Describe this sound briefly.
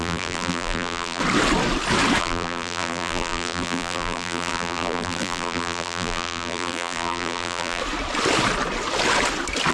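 Water splashing and lapping in a steady, repeating rhythm, with wind on the microphone.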